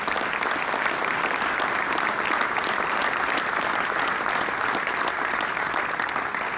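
Loud audience applause, many hands clapping at once, starting suddenly and dying down at the end.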